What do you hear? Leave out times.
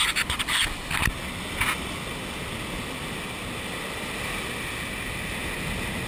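Steady rushing noise of breaking surf and wind, heard through a GoPro Hero 2, with several short spells of louder rustling and sharp knocks.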